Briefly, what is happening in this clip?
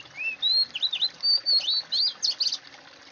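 Steady trickling, babbling water.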